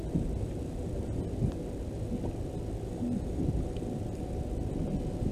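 Steady low rumble of wind on the microphone and water against a small fishing boat's hull, with a few faint knocks.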